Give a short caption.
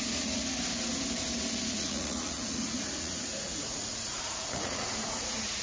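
Elumatec SBZ 150 CNC profile machining centre's spindle running at high speed with a loud, steady whine of several tones while machining an aluminium profile.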